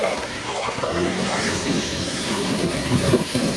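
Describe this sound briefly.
Electric 1/10-scale RC stock cars racing on an oval, with a high motor whine that rises and falls as the cars lap, over the chatter of a crowd.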